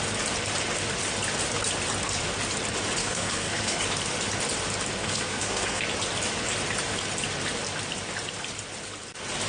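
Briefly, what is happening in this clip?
Steady rain falling on leaves and wet steps.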